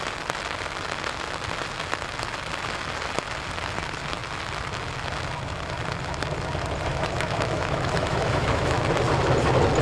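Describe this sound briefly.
Steady rain falling, with many separate drops ticking sharply.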